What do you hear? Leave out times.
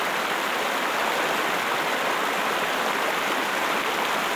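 River rapids running over rocks: a steady rush of water.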